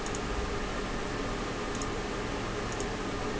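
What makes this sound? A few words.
computer mouse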